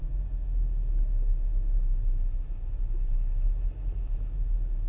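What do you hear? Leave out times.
Low, steady rumble of a car driving in slow town traffic, heard through a dashboard camera inside the cabin.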